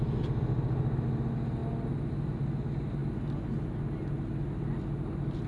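Bus engine running steadily with tyre and road noise, heard from inside the passenger cabin while the bus is under way; a low, even hum.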